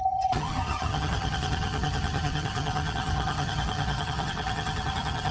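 Starter cranking the 2003 Cadillac Escalade EXT's V8 steadily without it catching: a crank-no-start that the owner puts down to the fuel pump getting no power, likely a bad fuel pump relay or no start signal from the computer. A steady warning-chime tone cuts off just before the cranking begins.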